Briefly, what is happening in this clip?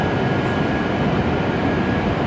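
E7 series Shinkansen standing at a platform, its onboard equipment running with a steady whirring hum and a few faint, steady high tones.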